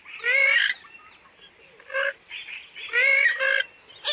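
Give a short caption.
Calls of a purple gallinule-group rail (genus Porphyrio), the bird known in Bengali as kalim.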